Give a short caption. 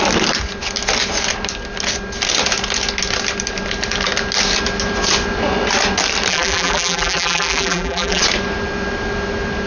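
Aluminium foil and parchment paper crinkling and rustling in irregular bursts as a food packet is unwrapped by hand.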